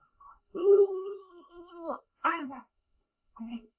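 A woman's voice holding one long, slightly wavering vowel sound for about a second and a half, then a short sharp vocal burst, with a few faint vocal sounds near the end.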